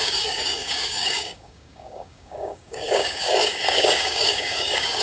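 Hand-cranked ice auger boring into lake ice: a faint scraping and grinding as the blades cut with each turn of the crank. The sound nearly cuts out for a moment about one and a half seconds in, then comes back.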